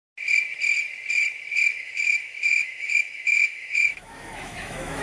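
Cricket chirping: a steady high-pitched series of about nine pulsed chirps, roughly two a second. It starts abruptly out of silence and stops abruptly a little over four seconds in.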